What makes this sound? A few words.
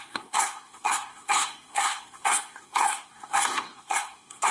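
snacks in bowl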